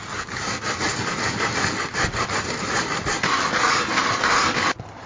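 Folded sheet of 60-grit sandpaper scratching over a styrofoam block in quick back-and-forth hand strokes, smoothing its rough surface. The scratching stops abruptly near the end.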